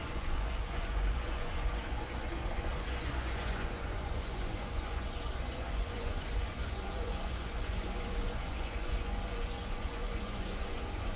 sonopoetic path, Maribor, Slovenia - walking poem
round walk, water flow, bells, spoken words ...